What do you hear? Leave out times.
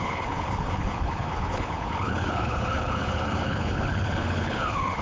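Honda Africa Twin CRF1000L's parallel-twin ridden at low speed in traffic: a whining tone from the bike rises and falls in pitch with the throttle.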